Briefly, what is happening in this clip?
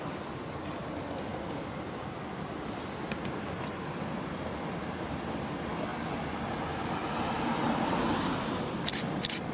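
Historic yellow tram approaching and passing close, its running rumble growing steadily louder.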